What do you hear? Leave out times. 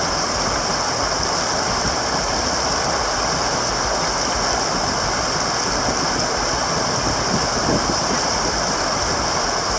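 Whitewater rapids rushing steadily: an even, continuous wash of water noise.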